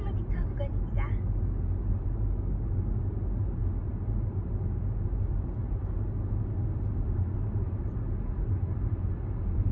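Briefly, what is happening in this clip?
Steady low rumble of tyre and engine noise heard inside the cabin of a Kia Seltos cruising at about 60 km/h.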